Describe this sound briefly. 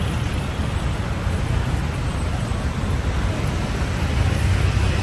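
Street traffic: engines of passing vehicles running steadily.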